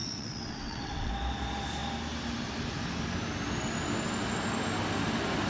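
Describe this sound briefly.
Endeavour-class diesel railcar set pulling away from a platform.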